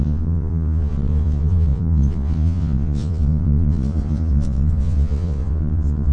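Steady low wind rumble on the microphone, with scattered small clicks and rustles as a caught fish is handled and unhooked.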